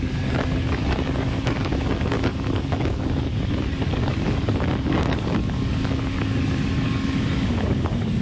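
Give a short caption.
Motorcycle engine droning steadily at highway cruising speed under heavy wind rush on the microphone.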